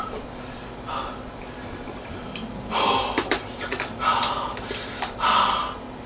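A person eating with chopsticks: chewing, with a few sharp mouth or chopstick clicks and three breathy gasps in the second half, over a steady low hum.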